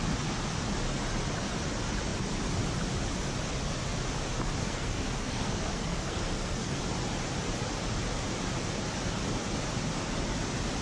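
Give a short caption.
Steady rush of a mountain creek's flowing water.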